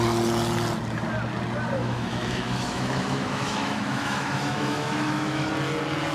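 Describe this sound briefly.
A field of oval-track stock cars racing.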